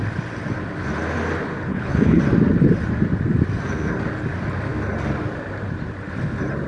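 Wind buffeting the microphone over a steady low rumble, with a stronger gust about one and a half to two and a half seconds in.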